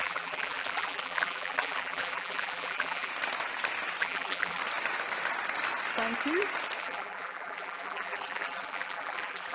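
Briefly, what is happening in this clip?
Members of a parliament chamber applauding.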